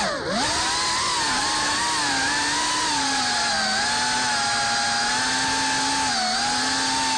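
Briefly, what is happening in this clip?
FPV racing quadcopter's brushless motors and propellers whining loudly, the pitch rising and falling with the throttle.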